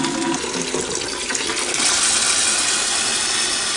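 Water being forced by air pressure out of a flexible-wall permeameter cell through a drain tube, running steadily; about two seconds in it gives way to a steady hiss of air blowing through the line as the cell empties of water.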